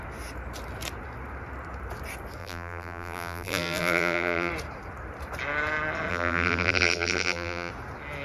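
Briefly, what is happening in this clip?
Zwartbles sheep bleating, about eight calls spread over the stretch, some deep and some higher-pitched.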